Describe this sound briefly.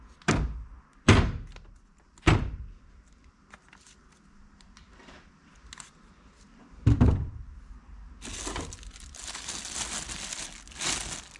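Milwaukee M18 FUEL 1/2-inch high-torque impact wrench run with no load in several short trigger pulls, its motor whining up and falling away in pitch each time.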